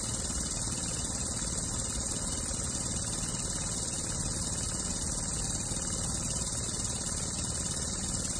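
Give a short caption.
Small single-acting oscillating model steam engine running steadily on compressed air at about three psi, giving an even, continuous hum.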